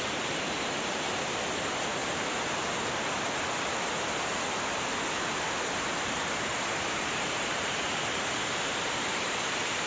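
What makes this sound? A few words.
wind noise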